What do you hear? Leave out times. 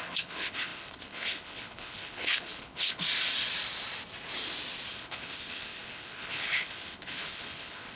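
Cloth rag rubbing along a wooden axe handle, working oil into the wood.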